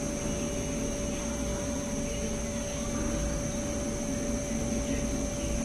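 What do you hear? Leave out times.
Steady electrical hum with a constant pitched tone over a low rumble, the recording equipment's own noise.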